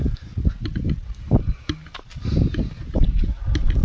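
Strong wind buffeting the microphone: irregular low rumbling gusts that swell and drop, with a few faint clicks among them.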